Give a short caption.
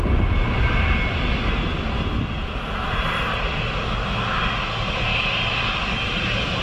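Boeing 777-300ER's two GE90-115B turbofans running at low thrust as the airliner taxis onto the runway: a deep rumble under steady high whine tones.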